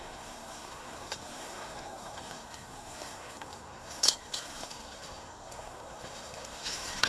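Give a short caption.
Rustling and crunching of dry grass and brush underfoot as a player moves slowly through thick undergrowth.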